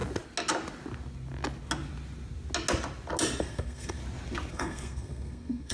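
Irregular small clicks and ticks of metal hardware and a hand tool being handled as a convertible-top cable is fastened to a screw, the sharpest click about halfway through and a quick cluster near the end.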